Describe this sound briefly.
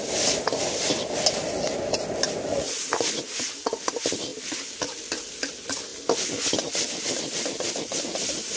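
Metal Chinese ladle scraping and clinking against a carbon-steel wok as noodles are stir-fried, with sizzling.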